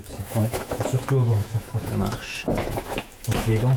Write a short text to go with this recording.
We are exploring a very inclined tunnel. It's hard to find a way inside the underground mine.